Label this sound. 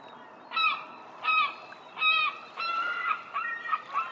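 animal calls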